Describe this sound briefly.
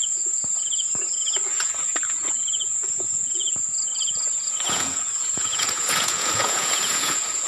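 Insects calling.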